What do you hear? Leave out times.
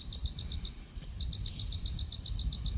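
Insects chirping.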